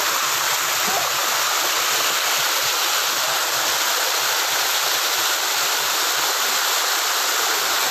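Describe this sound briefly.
Steady rush of river water pouring over rocks into a pool at a waterfall, churning white.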